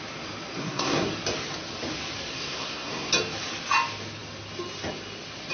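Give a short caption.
Pumpkin and fish-head curry sizzling in a metal kadai while a spatula stirs it. The spatula scrapes and clicks against the pan at irregular moments over a steady frying hiss.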